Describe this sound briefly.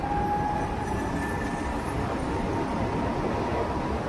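Go-kart engine running at speed under a steady rush of wind and road noise, its note climbing slowly in pitch.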